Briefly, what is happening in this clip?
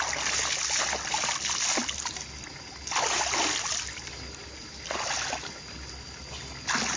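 Shallow stream water splashing in repeated short bursts as hands scoop through it and legs wade, with the water trickling in between.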